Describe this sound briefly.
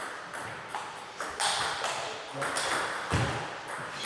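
Table tennis rally.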